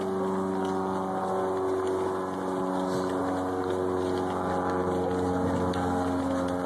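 Tour boat engine idling, a steady low hum that holds its pitch and shifts slightly in the middle.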